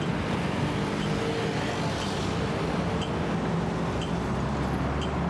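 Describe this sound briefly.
Two-tone siren of a Mercedes-Benz Sprinter ambulance on an emergency run, switching back and forth between a high and a low note.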